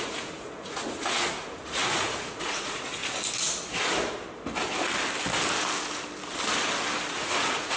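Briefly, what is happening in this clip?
Clear plastic wrapping being pulled and torn off a cardboard box, crinkling and rustling in quick irregular bursts.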